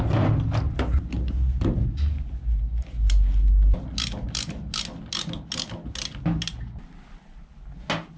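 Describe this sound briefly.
Small metal parts clinking and rattling in a plastic tray as a hand rummages through them.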